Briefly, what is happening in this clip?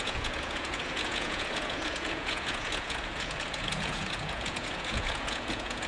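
A train running along the track: a steady rumbling hiss with fast, uneven clicking.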